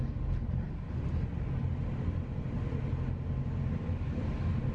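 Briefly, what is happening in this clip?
MAZ-206.945 city bus on the move, heard from inside the passenger cabin: a steady low engine and drivetrain rumble with a faint steady whine above it.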